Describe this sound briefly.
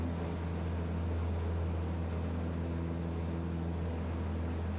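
Ultralight aircraft's engine and propeller droning steadily in flight, a low hum with wind rushing over the open cockpit.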